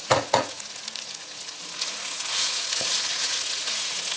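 Pork, onion, carrot and freshly added eggplant strips sizzling as they fry in a kazan, stirred with a wooden spatula. Two sharp knocks come near the start, and the sizzling grows louder about two seconds in.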